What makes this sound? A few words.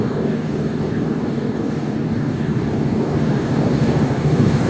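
road traffic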